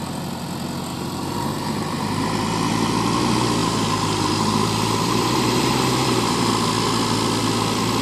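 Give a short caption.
JCB backhoe loader's diesel engine working as the front loader bucket pushes and scoops dirt, its pitch rising and falling with the load.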